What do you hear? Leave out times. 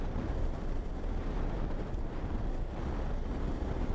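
Motorcycle riding: wind rushing on the microphone over the steady running of a Hero Xpulse 200 4V's single-cylinder engine, with no let-up.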